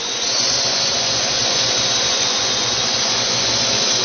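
Quadcopter's four electric motors and propellers running with a steady high whine and hiss as it hovers close. The whine grows louder and a little higher about half a second in.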